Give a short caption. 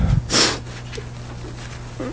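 A man crying into a microphone: a handful of sharp sniffs and shaky, sobbing breaths, some close enough to thump the mic, over a steady low hum.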